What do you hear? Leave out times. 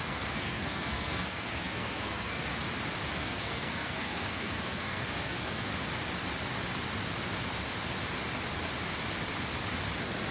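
Steady, even rush of fast-flowing water.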